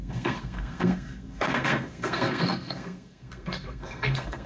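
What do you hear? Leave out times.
Cardboard boxes being shifted around on a table: a scatter of soft knocks and brief rustling scrapes.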